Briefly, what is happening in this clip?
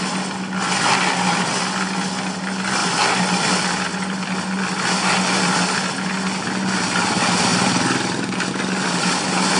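Small electric drum-type concrete mixer running.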